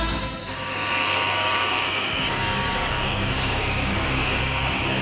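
Electric hair clippers buzzing steadily, starting just under a second in.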